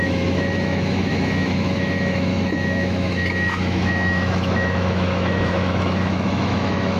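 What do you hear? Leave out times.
Komatsu PC200 hydraulic excavator travelling on its steel tracks: the six-cylinder diesel engine runs steadily while the travel alarm beeps over and over in a high, even rhythm.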